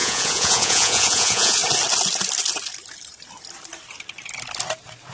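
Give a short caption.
Water and goldfish poured from a plastic bucket into a garden pond.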